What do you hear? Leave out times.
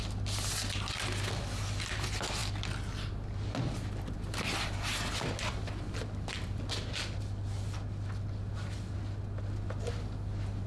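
Books, papers and a laptop being gathered up and handled on a table: page rustles and a run of light knocks and taps.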